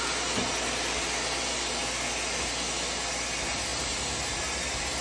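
Harvest Right home freeze dryer's vacuum chamber hissing steadily as air rushes in through the opened release valve. The vacuum is being broken so the door can be opened at the end of a batch.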